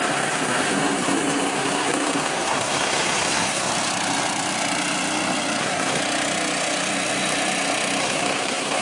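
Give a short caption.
Twin-engine longtail mud motor, two Harbor Freight small gas engines, running steadily as it pushes a jon boat through shallow marsh.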